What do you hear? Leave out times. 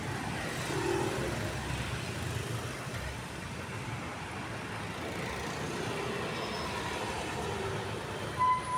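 Street traffic.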